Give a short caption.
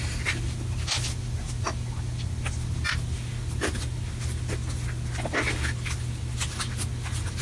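Fingers squishing and poking soft slime, giving frequent short sticky clicks and pops, over a steady low hum.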